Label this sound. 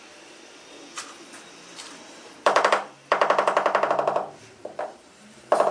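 rubber mallet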